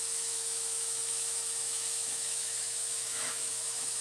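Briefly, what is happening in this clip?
Shop vacuum running steadily with a constant hum and hiss as its hose sucks up dead German roaches and droppings from cabinet shelves. There are a few sharp clicks and rattles as bits of debris are pulled into the hose.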